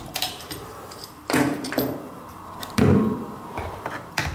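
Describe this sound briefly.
Scattered clicks and knocks of a camera gimbal's metal and plastic parts being handled, as a piece is taken off the cradle and the camera body is set into it.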